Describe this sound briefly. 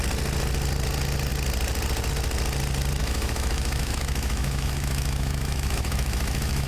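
Case 446 garden tractor engine running steadily while driving its front-mounted snowblower.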